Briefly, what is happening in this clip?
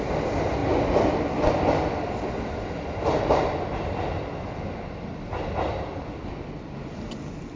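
Nikko Line 'Iroha' 205-series electric train pulling away and passing close by.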